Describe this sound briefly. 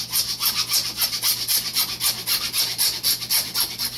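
Hacksaw cutting through PVC pipe.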